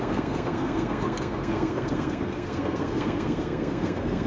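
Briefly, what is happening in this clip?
Diesel switcher locomotive hauling passenger coaches slowly past: a steady rumble of engine and rolling wheels.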